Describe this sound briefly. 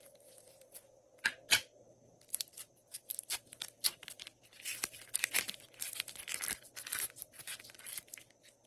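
Clear glossy glitter slime squeezed out of a plastic piping bag and stretched by hand, making sticky crackling pops and clicks.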